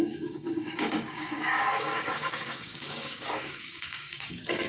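Egg-and-bread omelette sizzling steadily in hot oil in a frying pan, with a slotted spatula scraping and tapping against the pan a few times as it is worked under the omelette to flip it.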